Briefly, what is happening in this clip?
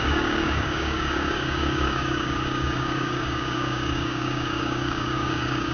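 Honda ATC 250SX three-wheeler's four-stroke single-cylinder engine running under way, its note shifting up and down a few times with the throttle.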